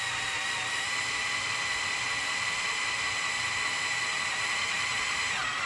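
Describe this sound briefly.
Electric drill running a long 1/8-inch bit through lead squib bullets stuck in a .38 Special revolver barrel, drilling them out to relieve the pressure so they can be knocked out.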